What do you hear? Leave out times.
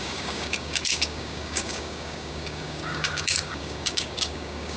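Irregular sharp metallic clicks and clinks from handling a SIG P220 pistol and its magazine: .45 ACP cartridges being pressed into the magazine and the gun lifted out of its pouch.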